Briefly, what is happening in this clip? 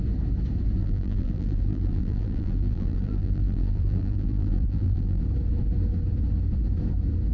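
Airliner cabin noise heard from a window seat: a steady low rumble of jet engines and airflow during the descent, with a faint steady hum above it.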